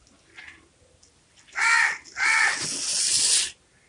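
Two harsh animal calls: a short one about two seconds in, then a longer one that cuts off shortly before the end, both louder than the voice around them.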